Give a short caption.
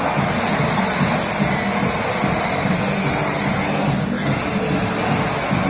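Overmax X-Monster 3.0 electric RC truck driven hard on a concrete floor: a high electric-motor whine over the hiss of its tyres sliding on the concrete.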